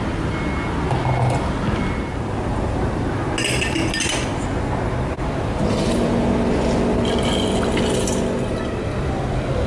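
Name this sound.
glass lid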